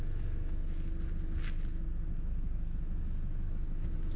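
A 3-litre turbo-diesel engine of a Nissan Terrano 4x4 running steadily at low revs as the vehicle reverses, with a steady whine on top from a power steering pump that is struggling to assist. A brief higher-pitched noise comes about one and a half seconds in.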